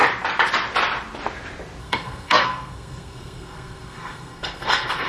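Footsteps and small handling knocks, with a sharp click about two seconds in as a wall light switch is flipped on.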